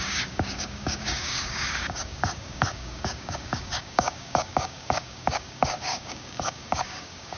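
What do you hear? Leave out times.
Stylus tip scratching and tapping across an iPad screen while drawing, faint.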